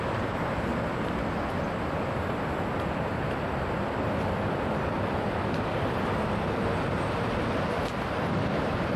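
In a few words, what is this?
traffic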